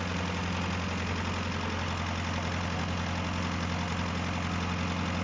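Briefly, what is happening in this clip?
Dutch diesel engine of a mini tractor puller idling steadily with a low, even drone.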